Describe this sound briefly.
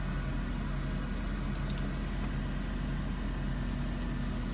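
Mercedes SL 500's V8 engine idling steadily, heard as a low hum from inside the cabin.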